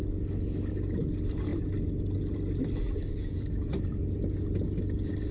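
Boat's outboard engine idling steadily, a low even hum, with a few faint clicks over it.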